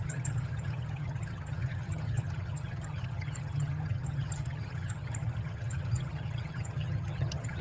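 Open-air ambience: a low, uneven rumble of wind on the microphone, with a faint high, steady insect trill above it.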